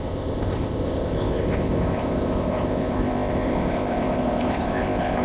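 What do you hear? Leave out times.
Caterpillar 140M motor grader's diesel engine working under load as the blade pushes soil, its level rising and falling with the throttle.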